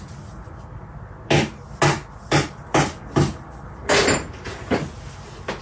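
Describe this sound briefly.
A hammer tapping a staple down flat into hard wood.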